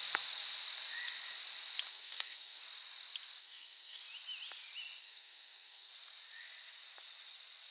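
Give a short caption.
A steady, high-pitched chorus of insects in forest.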